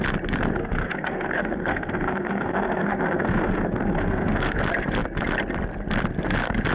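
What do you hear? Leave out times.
Mountain bike ridden over a dirt singletrack, heard from a camera on the rider or bike: a steady rumble of tyres on dirt with constant rattles and knocks from bumps, and wind buffeting the microphone.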